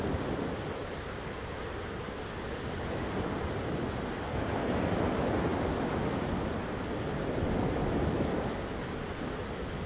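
Thunderstorm ambience: a steady rush of rain and wind noise that swells louder around the middle and again a little later, with no sharp cracks.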